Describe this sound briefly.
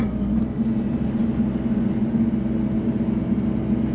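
Mini excavator's diesel engine running steadily.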